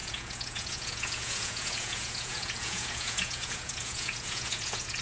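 Fish frying in hot oil in a small pan on a gas burner: a steady sizzle with scattered small pops and crackles.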